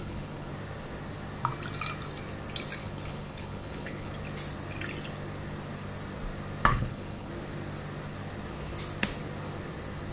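Tea poured from a black cast-iron teapot into a glass, trickling and dripping, over a low steady hum. A light knock about six and a half seconds in.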